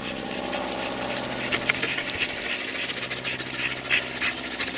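Dogs panting and moving through dry grass as a black Labrador and a border collie run up close, over a steady low hum.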